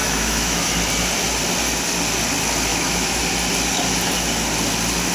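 Diesel engines of JCB backhoe loaders running steadily, over a constant rushing noise.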